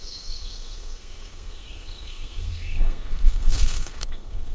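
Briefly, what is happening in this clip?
Birds chirping and singing in the woods. There is a low rumble and a few loud bumps in the first part.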